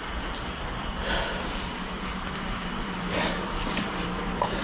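Night insects, crickets, chirping steadily in a high continuous trill, over a faint low hum, with one small click near the end.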